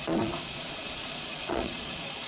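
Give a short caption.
A faucet running steadily into a sink, filling water to soak sharpening stones.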